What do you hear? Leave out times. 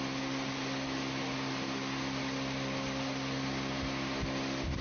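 Steady low hum of a running machine or electrical appliance, holding several fixed pitches.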